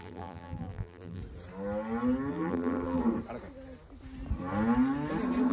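Holstein Friesian cow mooing: two long moos, the second beginning about halfway through.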